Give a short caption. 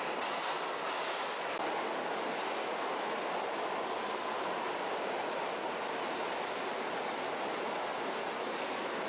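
New York City subway train noise in an underground station: a steady, loud running noise of train wheels on track.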